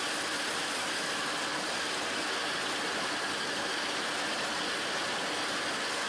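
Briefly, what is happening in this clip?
John Deere 5320 tractor's diesel engine running steadily under load, driving a John Deere 270 disc mower through the PTO, with the whir of the mower's spinning cutter discs and gearbox as it cuts standing grass hay.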